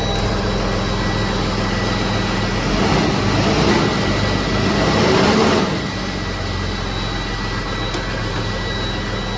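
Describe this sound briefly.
Truck engine running at idle, heard from inside the cab.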